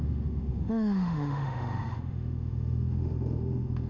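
Motorcycle engine running through an open exhaust pipe with the muffler removed: about a second in the revs jump and then fall away over half a second, with a hiss over the top, before the engine settles back to a steady note.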